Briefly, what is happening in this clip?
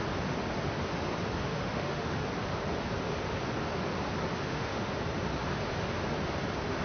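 Steady rush of fast-flowing creek water, an even noise that does not change.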